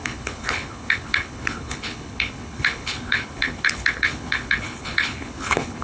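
Typing on a smartphone's on-screen keyboard: faint, light clicks at an uneven pace of about two to three a second.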